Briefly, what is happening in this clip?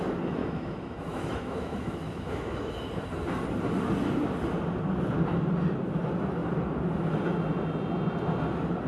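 Ome Line electric commuter train running along the track: steady rolling rumble with rail clicks.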